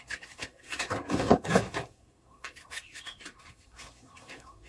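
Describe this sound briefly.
Hand work at a brick wall around a wiring conduit and its fitting.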